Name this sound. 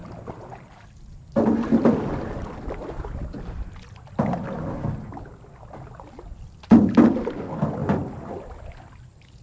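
canoe paddle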